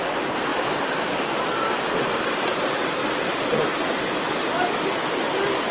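Creek water rushing over rocks through a small rapid, a steady wash.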